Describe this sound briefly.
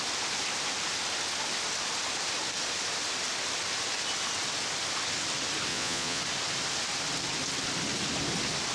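Thunderstorm.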